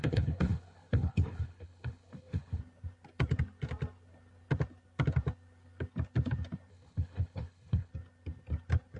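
Fingers typing on a phone's touchscreen: irregular soft taps with a dull thud, a few half a second in short runs with brief pauses.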